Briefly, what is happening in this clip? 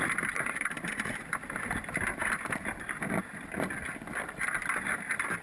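Underwater ambient noise heard through a submerged camera: a steady crackling hiss full of small clicks and ticks.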